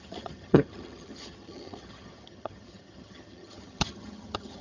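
A few scattered knocks and clicks over a quiet background, the loudest about three-quarters of a second in and a sharp click at about four seconds.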